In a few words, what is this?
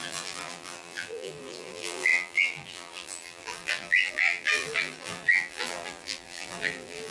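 puppy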